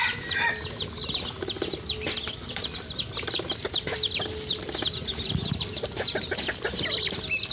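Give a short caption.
Poultry flock of chickens and ducks calling, with rapid, high-pitched chirping and peeping throughout.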